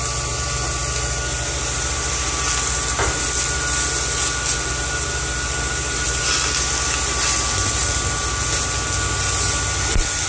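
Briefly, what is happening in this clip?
A 16 oz NY strip steak, and later hot dogs, sizzling on a preheated Power XL smokeless electric grill at 450 degrees.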